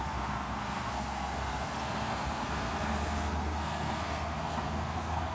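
Steady city street traffic noise from passing cars, with a heavier low engine rumble swelling up about halfway through.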